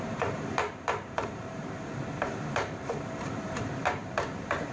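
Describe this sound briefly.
Chef's knife chopping garlic on a wooden cutting board.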